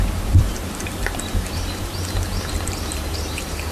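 Cat lapping water from a ceramic water bowl: scattered soft ticks, with one louder thump about half a second in. Faint short bird chirps from outdoors in the second half.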